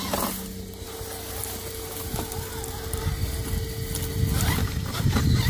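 Whine from a 1/10-scale RC rock crawler's sensored brushless motor and drivetrain as it creeps over creek-bed rocks, with a steady thin tone that stops about four and a half seconds in. Scattered small knocks of tyres and chassis on rock grow into louder rumbling and scuffing over the last couple of seconds.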